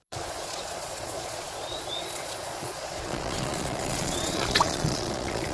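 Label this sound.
lake waves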